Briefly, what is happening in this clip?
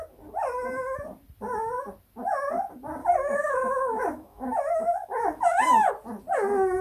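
Litter of young puppies whimpering and squealing.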